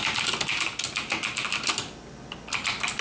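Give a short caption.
Fast typing on a computer keyboard, in runs of rapid keystrokes broken by short pauses.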